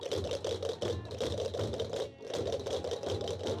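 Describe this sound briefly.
Many Gomeran chácaras, large wooden castanets, clacking together in a fast, dense, continuous rattle, with tambores (large frame drums) beating beneath them.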